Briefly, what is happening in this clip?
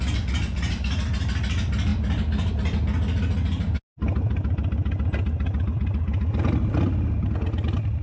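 Harley-Davidson Sportster's air-cooled V-twin running steadily with an even, rhythmic exhaust beat.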